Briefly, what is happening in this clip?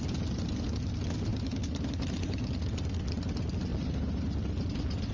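Motorcycle engines running steadily at low speed in a slow procession, loud and close, the nearest bike's engine dominating.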